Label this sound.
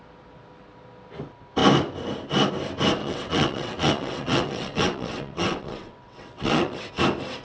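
hand saw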